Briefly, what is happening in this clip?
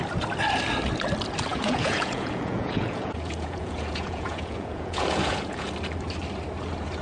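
Water being bailed out of an inflatable dinghy with a bucket.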